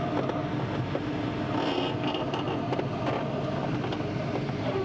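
Steady rush of air over the canopy inside an engineless glider cockpit in gliding flight, with scattered light clicks and rattles.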